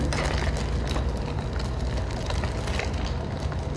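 Hanging spoke-wheel gyroscope spinning on its axle as it precesses on its string: a low steady whir with a few faint ticks.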